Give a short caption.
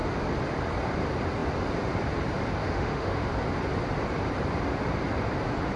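River water rushing steadily, an even unbroken hiss that neither rises nor falls.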